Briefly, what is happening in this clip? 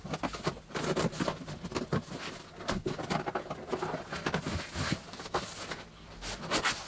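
A large cardboard shipping box being cut open: packing tape slit with a small blade, and cardboard flaps scraped, rustled and tapped, in many quick irregular clicks and scrapes. The sound is played fast-forwarded.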